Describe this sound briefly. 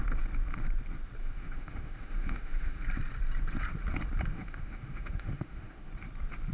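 Mountain bike riding down a dirt forest trail: knobby tyres rumbling over earth and roots, with the bike rattling and knocking over bumps throughout, and wind buffeting the microphone.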